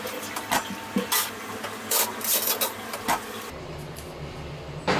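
Oven door open and loaf tins handled inside: metal scraping and rubbing on the wire rack, with sharp clicks and knocks, and a firm knock about three seconds in as the door shuts. The convection fan's low hum is absent while the door is open and starts again just after it closes; more clatter follows near the end.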